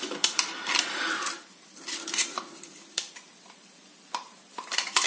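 Hard plastic parts of a disassembled automatic soap dispenser being handled: scattered light clicks and taps and the rub of hands on the plastic housing, with a brief scraping rustle near the end.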